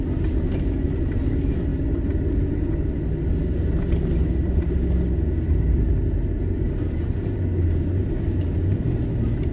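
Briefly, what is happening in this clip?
Cabin noise of a Nissan Y62 Patrol driving on a dirt track: a steady low rumble from the tyres on the gravel and the 5.6-litre V8 engine, heard from inside the cabin.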